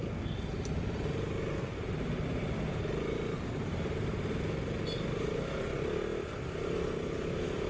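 Single-cylinder engine of a KTM RC sport bike running as the bike pulls away from a stop and rides on through traffic.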